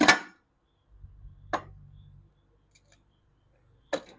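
Metal knocks and clinks as the two halves of a motorcycle engine's crankcase are fitted together over the gasket: a sharp knock at the start, another about a second and a half later over a low rumble, and two quick knocks near the end.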